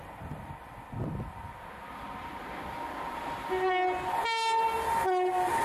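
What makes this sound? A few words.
train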